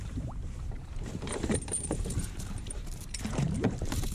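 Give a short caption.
Wind rumbling on the microphone of a kayak, with scattered knocks and light metallic clinks and rattles as gear is handled aboard.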